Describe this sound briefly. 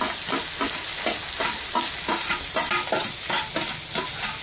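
Grated beetroot and coconut hissing steadily as they fry in hot oil with mustard seeds and curry leaves for a thoran, while a metal spoon clicks and scrapes against the steel bowl and pan many times.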